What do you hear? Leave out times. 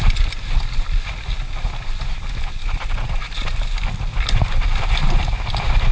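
Mountain bike running fast down a rocky dirt trail: a steady low rumble of tyres and wind buffeting the microphone, with scattered clicks and knocks as the bike rattles over rocks and roots.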